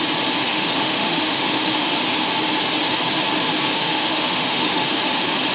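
Steady drone of an aircraft cabin in flight: engine noise and rushing air with a constant hum, unchanging throughout.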